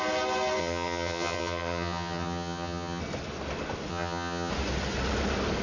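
A diesel locomotive air horn holds a chord that cuts off about two seconds in. Freight cars keep rolling past on the rails with a steady rumble and clatter.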